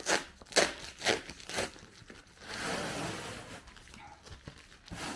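Adhesive tape and a stuck-on paper sheet being peeled and ripped off a cardboard shipping box: a run of short rasping rips about every half second, one longer tear about two and a half seconds in, then a few more short rips near the end.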